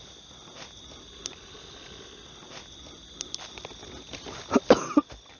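Night insects trilling steadily with a high, even tone, over rustling and snapping of bamboo and undergrowth as people push through the thicket. A sudden loud scuffle about four and a half seconds in, and another sharp one about a second later.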